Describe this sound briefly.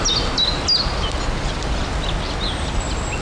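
Small songbirds singing in quick chirping phrases, in several bursts, over a steady low rumble of wind on the microphone.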